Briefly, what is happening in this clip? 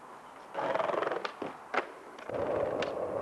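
Skateboard wheels rolling on asphalt in several stretches, broken by sharp cracks of the board's tail popping and the board landing.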